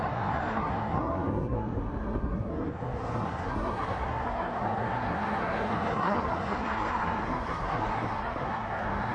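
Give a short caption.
Strong wind buffeting the microphone over the steady rush of traffic passing on a dual carriageway.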